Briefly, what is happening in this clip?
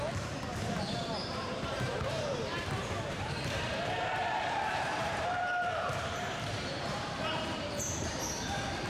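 A basketball being dribbled and bounced on a hardwood gym floor during a game, mixed with players' voices calling out. The sound echoes in a large hall.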